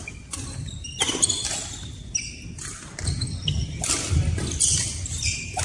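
Badminton rally: shoes squeaking briefly and often on the court floor, mixed with sharp knocks of rackets hitting the shuttlecock and players' footfalls.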